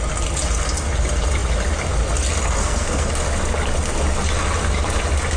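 Potato-stuffed dough pinwheels frying in shallow hot oil in a nonstick pan on low heat: a soft, steady sizzle, a little louder from about two seconds in as more pieces go into the oil.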